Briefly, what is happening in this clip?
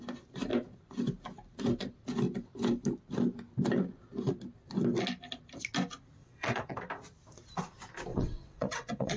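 Screwdriver turning out the mounting screws of a cab ceiling speaker: a run of irregular short clicks and scrapes as the tip works the screw heads and the plastic panel is handled.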